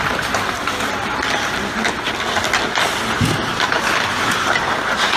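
Ice hockey play: skate blades scraping and hissing on the ice, with sharp clacks of sticks on the puck and boards coming every second or so.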